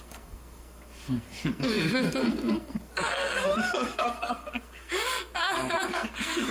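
A man and a woman laughing together, starting about a second in and coming in uneven bursts.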